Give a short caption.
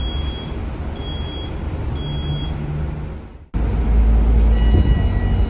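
Cabin noise inside a Scania K320UB bus with its Scania DC9 engine: a steady low engine and road rumble.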